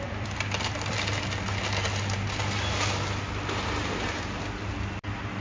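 A crackling hiss with many fine pops over a steady low hum, the crackling strongest through the first few seconds; the sound drops out for an instant near the end.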